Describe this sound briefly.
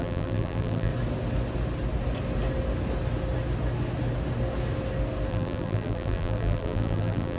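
Steady low rumble and hum of a bowling centre's lane machinery.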